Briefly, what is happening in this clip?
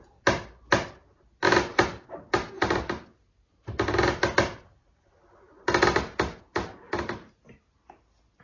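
Rubber squeegee dragged across a screen-printing mesh with plastisol ink.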